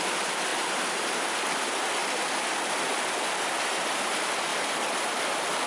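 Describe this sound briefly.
Stream water rushing and splashing over boulders in small cascades, a steady, even rush.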